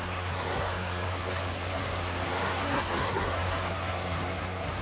Polska - Intrusion
Waves at Stogi beach, disturbed by the constant hum of the nearby cargo terminal